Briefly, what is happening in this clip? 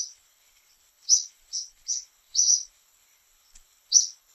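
A bird's short, high-pitched chirps, repeated irregularly all through, often in quick pairs or threes.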